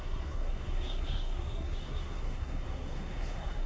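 Steady low rumble of background noise, like road traffic, with a faint brief high tone about a second in.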